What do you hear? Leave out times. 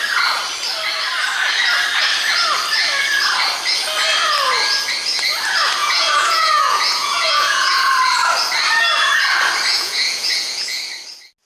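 Rainforest birds calling.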